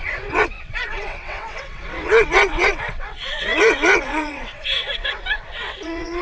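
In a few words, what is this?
dog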